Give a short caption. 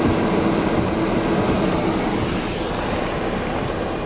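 Car driving slowly over a muddy, rutted field track, heard from inside the cabin.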